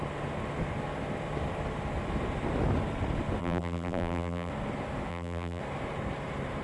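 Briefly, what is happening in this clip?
Tractor with a front loader driving along a farm track, its engine running steadily at a low, even pitch. The loader and attachment rattle over the bumps.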